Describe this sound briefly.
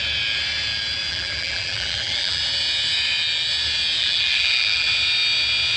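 Rotary polisher with an 8-inch Turbobuff compound pad running, a steady high whine of several tones as it buffs compound on a surface wet-sanded to 3000 grit.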